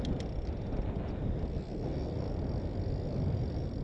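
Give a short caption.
Mondraker Panzer fat bike riding fast over a dirt and gravel trail: a continuous low rumble of wind buffeting the camera microphone and the fat tyres rolling on the loose surface, with a few sharp ticks.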